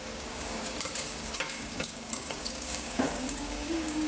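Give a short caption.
Chicken pieces sizzling in butter in a stainless steel pan, with metal tongs clicking and scraping against the pan as the lightly browned pieces are lifted out.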